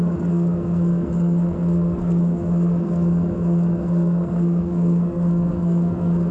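Let 410 UVP-E20 twin-turboprop airliner in flight, heard from inside the cabin: a loud, steady propeller and engine drone with a throbbing beat about twice a second, the beat of the two propellers turning slightly out of step.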